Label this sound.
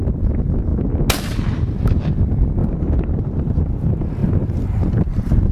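shotgun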